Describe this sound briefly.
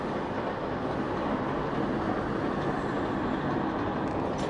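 Passing trains running along the tracks, a red Keikyu train among them, heard loud and steady through the open hotel window.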